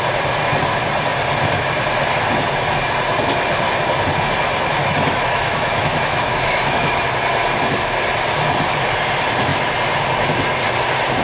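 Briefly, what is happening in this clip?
Passenger train carriage running along the track, heard from inside the last car: a steady rumble of wheels on rails with a constant hum and scattered light clicks.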